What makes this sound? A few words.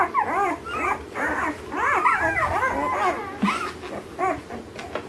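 puppy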